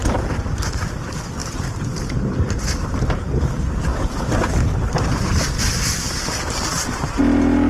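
Dirt bike engine running at low revs on a rough downhill, with wind on the microphone and many short knocks from the bumpy ground. About seven seconds in, a louder, steady drone comes in and holds for just over a second.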